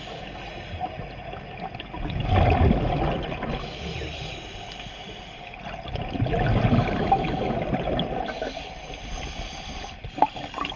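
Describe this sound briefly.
Scuba breathing underwater.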